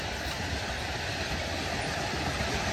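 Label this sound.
train horn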